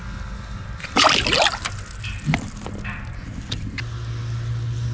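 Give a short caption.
A largemouth bass let go beside the boat.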